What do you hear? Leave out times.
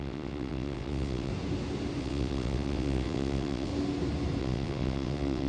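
A train rumbling past.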